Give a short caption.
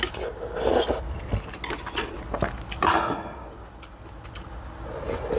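Close-miked slurping and chewing of ramen noodles.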